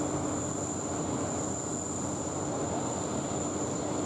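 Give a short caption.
Jet noise of a B-1B Lancer bomber's four General Electric F101 turbofans in a flypast: a loud, steady roar with a thin high whine.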